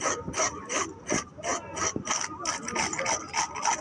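A flat wooden block scraped repeatedly along the body of a large fish, rasping the scales off in quick strokes, about four a second.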